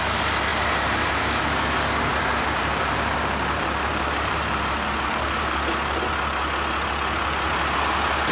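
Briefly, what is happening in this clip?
Steady road traffic noise from a busy city street, with voices faintly mixed in.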